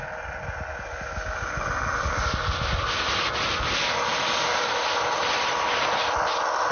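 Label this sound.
toy car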